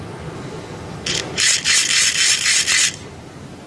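A small hand-held rattle shaken in a quick run of about nine short, dry shakes, roughly five a second, starting about a second in and lasting about two seconds.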